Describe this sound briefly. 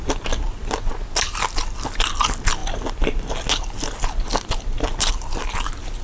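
A person biting and chewing grilled sesame-coated sausage from a skewer: irregular crunchy bites and wet chewing clicks.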